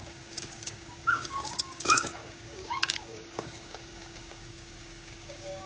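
A dog gives a few short, high whines, rising and falling, over light clicks and taps of spice containers handled on a countertop. A steady low hum runs underneath.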